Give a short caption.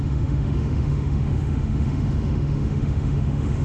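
Loud, steady road and wind noise of a car driving at highway speed, a constant low rumble with a hiss over it.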